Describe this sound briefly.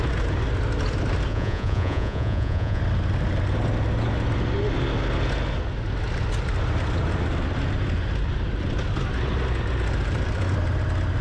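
Dual-sport motorcycle engine running steadily while riding a dirt trail.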